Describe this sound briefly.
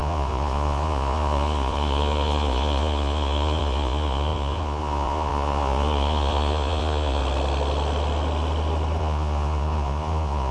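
Deutz-Fahr Agrotron 115 MK3 tractor's 4.8-litre Deutz BF6M 1012 EC six-cylinder turbo diesel (125 hp) running under way, its steady note shifting a little with engine speed.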